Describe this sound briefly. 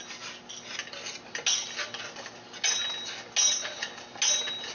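Hand-spun wooden whirligig propeller and its mechanism: the metal drive shaft turns in its bearings and the wooden cam wheels turn with it, giving scattered sharp clicks and metallic clinks, about eight of them, some with a short ringing tail.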